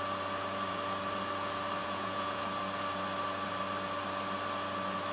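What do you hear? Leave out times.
Steady motor-like drone from running machinery, a whine with a clear high tone over a hum, unchanging throughout.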